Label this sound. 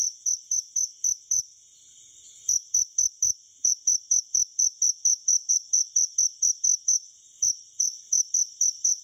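cricket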